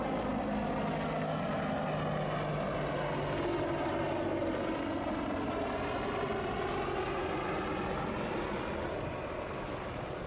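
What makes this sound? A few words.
helicopter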